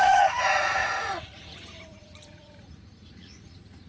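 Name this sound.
rooster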